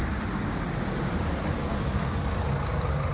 Sound effects > Vehicles
bus1 decelerate to stop
A bus decelerated on an almost-winter day. The sound was recorded in Hervanta, Tampere, using the built-in microphone of the Samsung Galaxy S21 FE. No special grea was used besides that; the recorder just simply tried his best to prevent noise. The sound was recorded to be used as a sample for a binary audio classification project.
field-recording, Tram